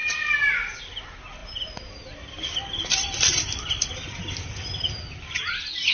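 Birds calling and chirping faintly: short high chirps recur every few seconds, and a longer pitched call comes in the first second. A few light clicks and knocks come about three seconds in.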